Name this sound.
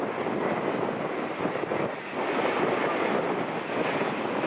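jet airliner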